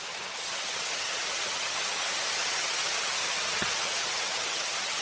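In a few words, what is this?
noise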